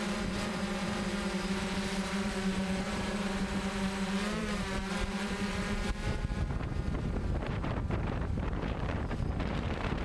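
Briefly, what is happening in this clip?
DJI quadcopter's motors and propellers humming steadily while it hovers.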